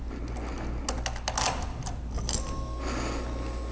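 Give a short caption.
Scattered small clicks and rattles as a rider handles a motorcycle (keys, switches, controls) before starting it.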